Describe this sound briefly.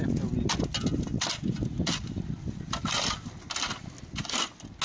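Steel shovel blade scraping and scooping gritty, gravelly soil in a rapid, irregular run of sharp scrapes and clicks.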